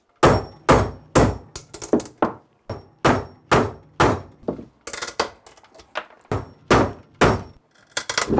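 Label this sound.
hammer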